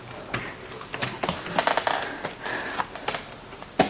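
Scattered small clicks and knocks at an irregular pace, with a brief high squeak about two and a half seconds in and two louder knocks close together near the end.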